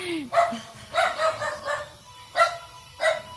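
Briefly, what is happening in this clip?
A dog barking.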